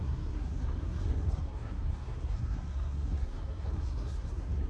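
Steady low rumble of diesel trucks idling at a fuel island, with no sudden events.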